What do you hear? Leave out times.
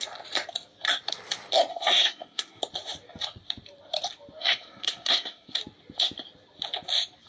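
Irregular crunching clicks close to the microphone, coming in quick uneven clusters, like something crunchy being chewed.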